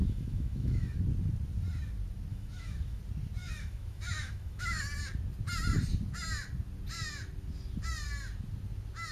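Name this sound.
crow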